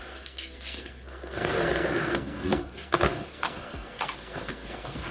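Cardboard packaging boxes being handled: cardboard sliding and scraping against cardboard, with a longer, louder scrape about one and a half seconds in, then a few short knocks and taps.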